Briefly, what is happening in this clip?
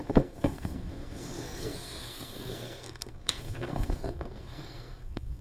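Rustling and crinkling of cardboard sheets and plastic wrap being handled, with scattered taps and knocks of pieces going into a cardboard game box.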